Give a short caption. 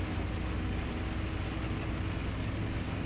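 Heard from inside a dump truck's cab: the diesel engine running steadily at highway speed, with a steady hiss of heavy rain and tyres on the wet road.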